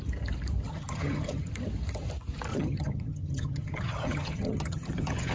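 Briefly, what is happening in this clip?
Oars working a small wooden sail-and-oar rowing boat (a Chesapeake Light Craft Guider): light clicks and knocks from the oars.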